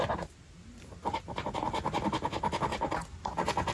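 A coin scratching the latex coating off a paper scratchcard in faint, rapid short strokes. The strokes pause briefly about half a second in and again a little after three seconds.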